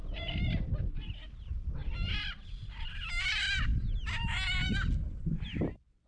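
Chickens calling: four or five short, drawn-out calls about a second apart over a low rumble, all cutting off sharply near the end.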